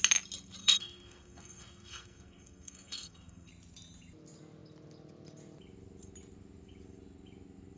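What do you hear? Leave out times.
Steel bicycle spokes clinking and rattling against the rim and hub as a small wheel is taken apart by hand, in scattered metallic clicks.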